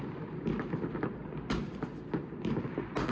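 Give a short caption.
New Year fireworks and firecrackers going off all across a city.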